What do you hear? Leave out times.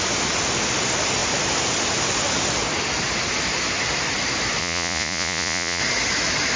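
Mountain stream and small waterfall rushing over rocks: a steady, loud rush of water.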